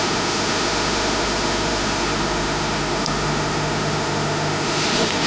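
Steady electrical mains hum, a low buzz made of several even tones, over a faint hiss. A single faint short tick about three seconds in.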